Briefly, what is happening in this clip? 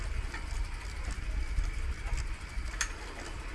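Night street ambience.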